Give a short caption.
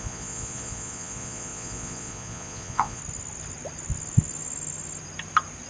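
Steady high-pitched insect chorus from the marsh grass, swelling and fading slightly.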